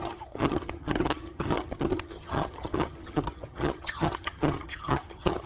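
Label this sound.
ice chewing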